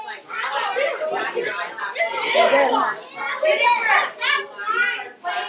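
Children's voices talking and calling out over one another, with no words standing out clearly.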